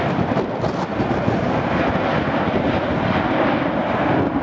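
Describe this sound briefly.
Jet engines of a rear-engined twinjet airliner rolling along the runway, mixed with strong wind buffeting the microphone.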